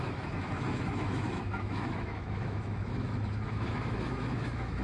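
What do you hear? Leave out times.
Steam traction engine rolling along a road on its iron-rimmed wheels, growing louder as it approaches and passes.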